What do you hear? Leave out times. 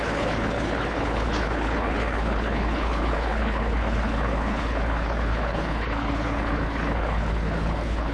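Steady mechanical hum over a heavy low rumble, with a few held tones fading in and out.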